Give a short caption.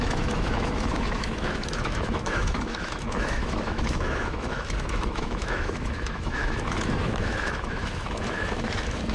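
Mountain bike descending a rough dirt singletrack: tyres rolling and the bike rattling and knocking over bumps, with clicking from the drivetrain.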